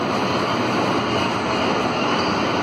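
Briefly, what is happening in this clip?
Steady rushing noise inside a CAF NS-07 rubber-tyred metro car, with a faint high whine above it.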